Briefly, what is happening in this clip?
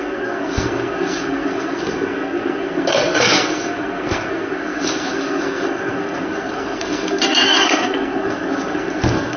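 Scattered clinks and knocks of utensils and ingredients against a metal cooking pot as it is filled with chicken, onions and spices, over a steady low hum.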